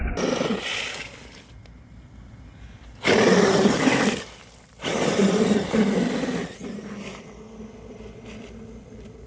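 Electric Traxxas E-Revo RC truck driving hard on wet, slushy pavement, in two loud bursts of about a second each as it accelerates close by, then running more faintly.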